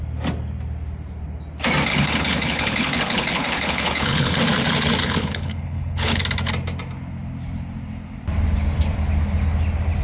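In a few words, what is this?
power tool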